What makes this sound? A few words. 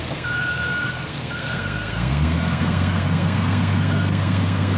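reversing vehicle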